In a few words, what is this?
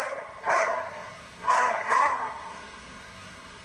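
dog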